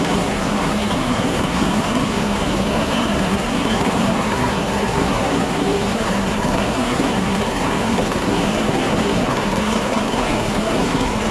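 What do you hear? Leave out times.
Helicopter in flight heard from inside the cabin: a steady, loud rotor beat and engine drone with a few thin whining tones above it.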